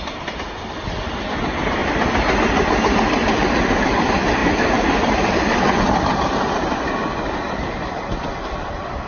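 Vintage New York City subway train of 1963 St. Louis R33 World's Fair and 1966 R38 cars running through the station at speed on the express track without stopping, its wheels running over the rails. It grows louder as it comes close, is loudest between about one and a half and five and a half seconds in, then fades as it moves away.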